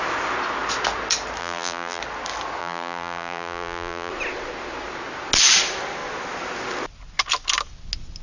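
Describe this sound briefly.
Metallic clicks as a Weihrauch HW77 spring-piston air rifle is handled and readied.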